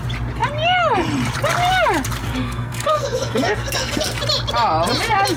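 Toddlers' wordless squeals and whiny cries, high and sliding up then down in pitch: two long ones about a second and one and a half seconds in, then a run of shorter ones.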